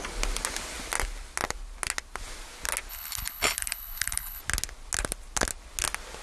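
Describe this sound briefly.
A mascara tube handled close to the microphone.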